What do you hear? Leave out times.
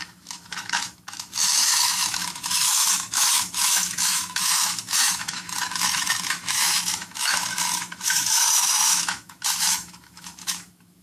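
Wind-up toy bus's clockwork mechanism: the key turned in repeated strokes, a rasping ratchet-and-gear whir in bursts.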